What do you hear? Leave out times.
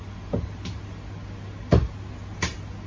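A heavy cleaver chopping marinated goose on a wooden block.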